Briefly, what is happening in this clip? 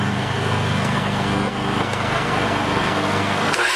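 Hitachi miter saw running and cutting through a wood block, a steady sound over a low hum.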